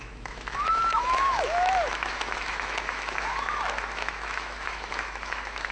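Audience applauding, starting about half a second in, with a few whistled notes about a second in and once more near the middle.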